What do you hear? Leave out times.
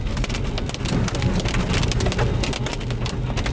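Heavy rain and hail pelting the outside of a moving vehicle, a dense, irregular stream of sharp ticks over the low, steady rumble of the vehicle on the road.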